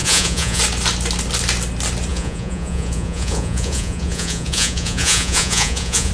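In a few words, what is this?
card pack wrapper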